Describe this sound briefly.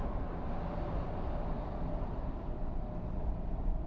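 Washington Metro railcar running between stations.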